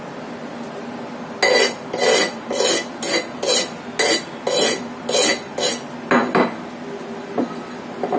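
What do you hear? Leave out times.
Spice paste being scraped out of a stone mortar into a plastic blender jug.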